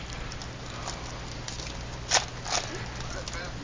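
Trading cards handled and slid against one another, giving soft scattered clicks and rustles with two sharper ticks a little past halfway, over a steady electrical hum.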